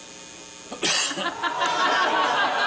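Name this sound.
audience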